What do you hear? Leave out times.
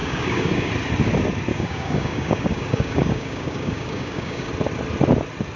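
Steady road and wind noise of a moving vehicle.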